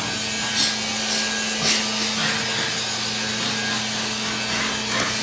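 A steady low electrical hum, with soft shuffling footsteps of sock feet on carpet coming and going over it.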